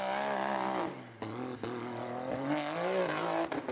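A UTV's engine revving hard at full throttle as it climbs a steep dirt hill, its pitch rising and falling, dipping briefly about a second in and then climbing again. A few sharp knocks near the end.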